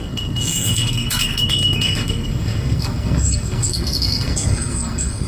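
Congo African grey parrot making soft clicks, then a few short, high, squeaky chirps in the second half. A faint steady high tone runs under the first half.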